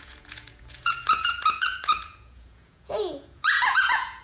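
Squeaky plush dog toy squeezed over and over, giving three quick runs of high-pitched squeaks.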